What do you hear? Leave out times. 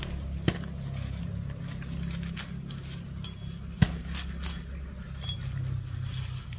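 Leafy water vegetables being picked by hand: stems snapping and leaves rustling and tearing. A few sharp snaps stand out.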